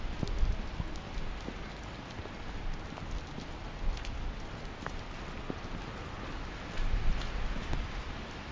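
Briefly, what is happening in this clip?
Rain falling steadily, with many small sharp drop ticks over an even hiss and a low rumble underneath.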